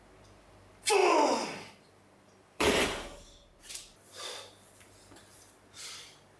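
A loud grunting exhale with a falling pitch at the end of a heavy barbell deadlift. About a second and a half later the loaded barbell with bumper plates lands on the floor with a heavy thud, followed by several hard breaths.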